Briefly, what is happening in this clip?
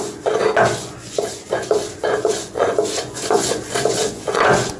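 A stone roller grinding on a shil-pata, the textured flat grinding stone, mashing fried fish.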